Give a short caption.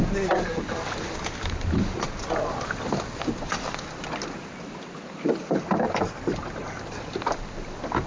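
Scattered knocks and clicks of gear being handled in a small open fishing boat, over a low rumble of wind and water.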